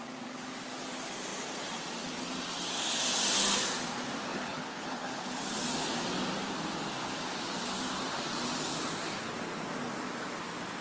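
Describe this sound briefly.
Busy road traffic with buses: a steady low engine hum under the noise of passing vehicles, with several hissing swells.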